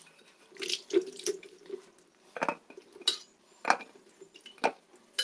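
Wet tomatoes lifted out of their wash water and dropped one at a time into an empty stainless-steel bowl: water dripping and splashing, with separate soft knocks roughly once a second.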